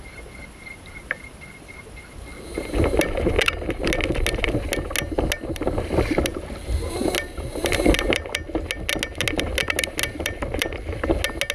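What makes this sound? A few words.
kayak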